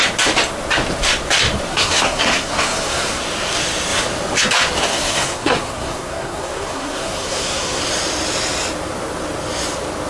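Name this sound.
paper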